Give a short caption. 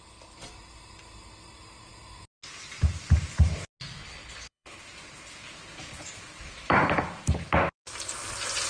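Sliced red onions sizzling in hot oil in a nonstick wok as a spatula stirs them.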